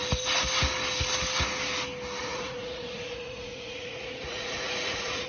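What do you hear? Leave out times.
Shop vacuum running with a steady motor whine, its hose nozzle sucking loose rust and debris out of a rusted cylinder bore of a Ford 289 V8. The rush of air rises and falls as the nozzle is moved around the bore, with scattered small knocks and scrapes of the nozzle and rust chips.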